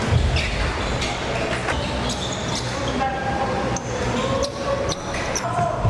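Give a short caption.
Basketball game play on a hardwood gym court: the ball bouncing, with repeated sharp knocks and short squeaks, and voices calling out in the large hall.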